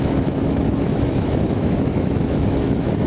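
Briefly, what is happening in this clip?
Polaris RZR side-by-side's engine running under load as it drives over and up sand dunes.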